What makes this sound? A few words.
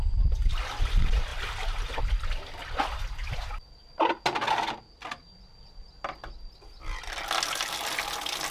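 water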